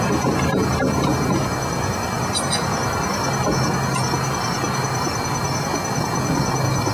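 Light metallic clicks and taps of a steering wheel puller being handled and its bolts threaded into the steering wheel hub, several in the first half and a couple near the middle, over a steady low hum.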